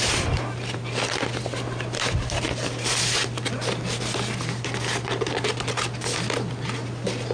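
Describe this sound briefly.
A rolled paper tube and yellow tape handled by hand.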